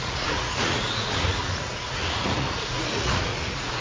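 Several electric radio-controlled short course trucks racing on a carpet track, their motors whining up and down in pitch as they accelerate and brake, over a steady rumble of tyres.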